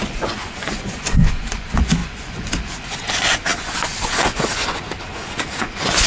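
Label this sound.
handling noise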